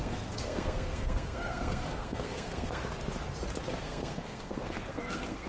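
Footsteps clicking irregularly on stone paving, with passers-by talking faintly over a low street rumble.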